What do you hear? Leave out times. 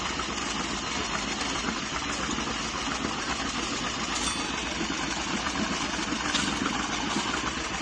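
1948 John Deere B tractor's two-cylinder engine running steadily.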